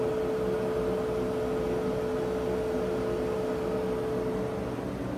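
CNC mill spindle spinning a small drill at steady speed: a steady motor hum with one clear held tone, as the drill point is lined up on the centre mark to set X and Y zero.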